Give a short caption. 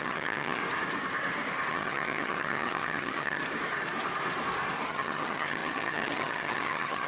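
O gauge three-rail model train rolling along the track, a steady running clatter of wheels on rail heard from a camera car riding in the train.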